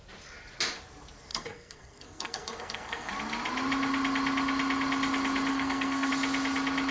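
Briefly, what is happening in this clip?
Wood lathe starting after a couple of sharp clicks.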